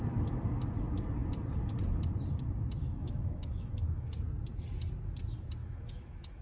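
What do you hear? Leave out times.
Road and engine noise inside a Honda CR-V's cabin while driving.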